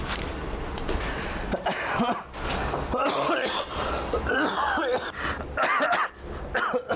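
A man's acted coughing fit: a long run of repeated coughs.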